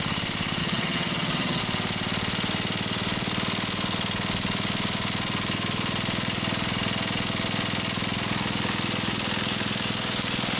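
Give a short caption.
1966 Briggs & Stratton 3.5 hp single-cylinder four-stroke mower engine running steadily, warmed up, with a fast even firing beat.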